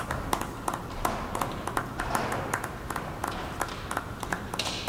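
Two people clapping their hands, an uneven run of sharp claps about two or three a second.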